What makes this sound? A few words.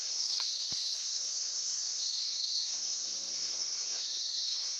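insects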